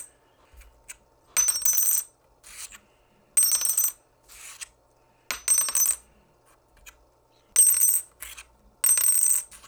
Sound effects > Objects / House appliances
METLImpt-Blue Snowball Microphone, CU Tin Metal Bell, Drop Nicholas Judy TDC
A tin metal bell dropping.
Blue-brand, foley, metal, Blue-Snowball, tin, drop, bell